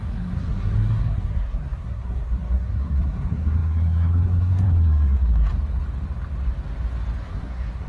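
Low rumble of a car heard from inside the cabin in slow traffic, the engine note rising and falling a few times. It is loudest about four to five seconds in.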